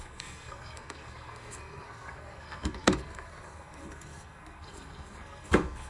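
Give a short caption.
A screwdriver and small parts handled against the fan's plastic housing and lid arm: a few sharp knocks and clicks.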